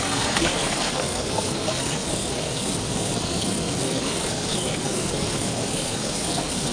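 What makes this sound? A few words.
water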